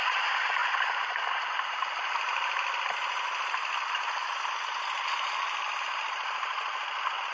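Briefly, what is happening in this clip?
Dirt bikes idling and rolling up on gravel, heard as a steady rattling hiss with a few light clicks through a camera mounted low on a parked motorcycle.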